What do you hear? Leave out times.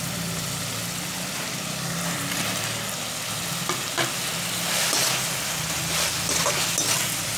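Food sizzling as it fries in a metal wok, stirred and scraped with a slotted metal spatula.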